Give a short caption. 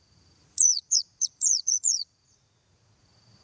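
Male buxtoni white-eye (pleci buxtoni) calling.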